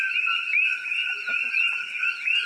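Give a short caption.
A dense night chorus of frogs: many short chirping calls, each a quick upward-curving note, overlapping without a break. Above them runs a thin, steady high tone.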